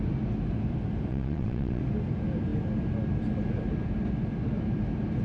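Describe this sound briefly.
Steady cabin noise of an Airbus A321 on approach: engine and airflow noise with a low steady hum and a faint high whine that comes and goes.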